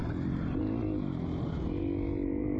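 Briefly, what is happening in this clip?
Dirt bike engine revving up and down under riding.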